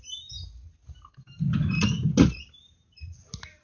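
Rummaging through things while searching: small clicks, squeaks and rustles of objects being moved, with a louder shuffle and knock about two seconds in.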